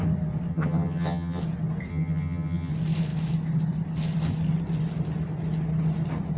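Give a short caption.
Inside a tram standing still: a steady low hum from the tram's onboard equipment, with a few scattered knocks and clicks.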